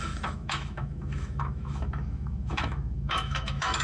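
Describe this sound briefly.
Metal hand tools clicking and clinking against the steel fittings of a transmission jack's head.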